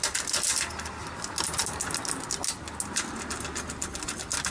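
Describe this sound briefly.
Aluminium foil tape being peeled and handled by hand, crinkling and crackling.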